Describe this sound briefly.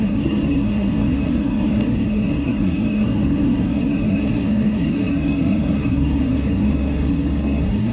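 Cabin noise of an Airbus A320-family jet's engines at takeoff power through lift-off and the first climb, heard inside the cabin over the wing: a loud, steady drone with a thin high whine.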